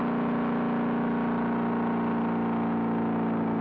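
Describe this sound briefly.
Honda Valkyrie's flat-six engine running steadily through Cobra six-into-six exhaust pipes while riding.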